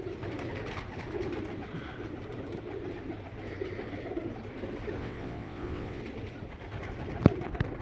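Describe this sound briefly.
A flock of Pakistani and Indian high-flyer pigeons cooing together in their loft.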